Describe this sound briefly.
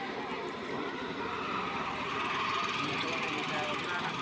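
Vehicle horns honking in street traffic.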